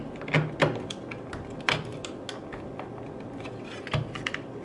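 Light irregular clicks and taps of a circuit board being handled and fitted into a 3D-printed PETG test jig, board and plastic knocking together, with the sharpest click about two seconds in and a quick run of clicks near the end.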